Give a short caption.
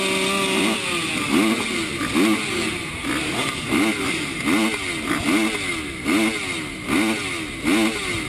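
Motocross bikes on the starting line: the nearest engine is revved in quick repeated blips.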